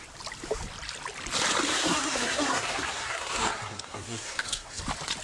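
Splashing in shallow river water as a released trout is let go and kicks away, loudest for about two seconds near the middle, over the steady flow of the river.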